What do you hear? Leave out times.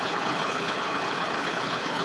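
A 1960s diesel railcar's engine idling steadily.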